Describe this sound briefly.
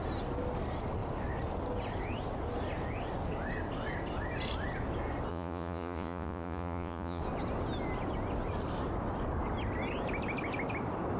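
Outdoor ambience: a steady rushing noise bed with birds chirping in short repeated calls and a continuous high-pitched insect trill.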